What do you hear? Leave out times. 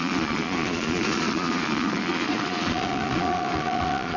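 Meitetsu limited express train passing over a level crossing, its wheel and rail noise fading as the last cars clear.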